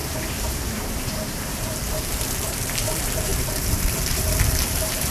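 Steady rain falling, a little louder from about halfway through, with a few close drops ticking.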